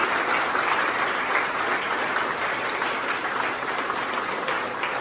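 A small crowd clapping their hands in applause, the clapping slowly dying down.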